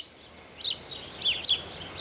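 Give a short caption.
Prairie dog calling.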